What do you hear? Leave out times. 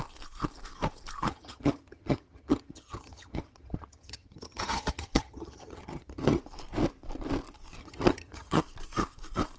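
Close-miked crunching and chewing of fluffy freezer frost.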